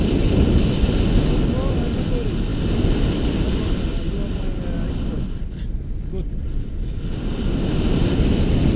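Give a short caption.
Wind buffeting the camera microphone in paraglider flight.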